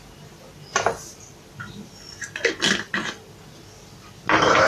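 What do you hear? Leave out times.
A metal spoon clinking and tapping against a glass jar and a steel mixing bowl as sesame seeds are spooned into flour: a few light clicks.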